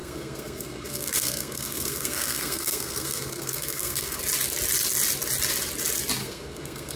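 Clear plastic candy bag crinkling as it is opened and rummaged through, with one sharp crackle about a second in, over a steady low hum.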